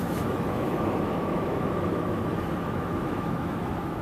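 Steady road noise inside a moving car: a low rumble of tyres and engine with a faint steady whine on top.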